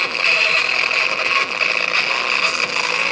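A small speaker driver playing loud, with several PKCELL AA batteries buzzing and rattling as they bounce on its cone.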